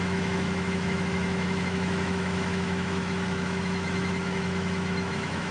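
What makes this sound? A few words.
engine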